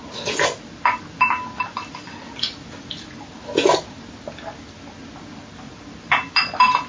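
Metal spoon clinking against a small glass bowl as it is scraped, light clinks with a short ring, in clusters about half a second in and again near the end, with quiet sips from the spoon in between.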